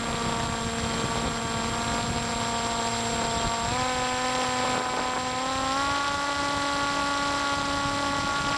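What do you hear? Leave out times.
Electric motor and propeller of an FPV radio-controlled plane, heard from its onboard camera.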